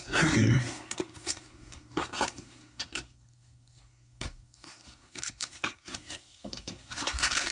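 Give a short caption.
Light plastic clicks and rustles as a trading card is handled and slipped into a plastic sleeve.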